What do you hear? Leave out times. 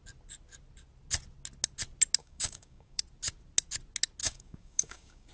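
Bear Grylls ferrocerium fire starter being struck with its metal striker: repeated sharp rasping scrapes in quick runs with short pauses, throwing sparks into a cramp ball fungus to catch an ember.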